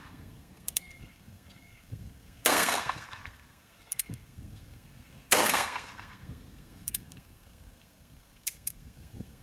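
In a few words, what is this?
revolver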